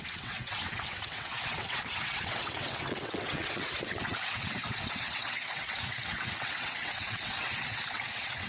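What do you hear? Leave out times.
A flock of Swaledale ewes running past, many hooves trampling wet mud and fallen leaves in a steady, dense rush of hoofsteps.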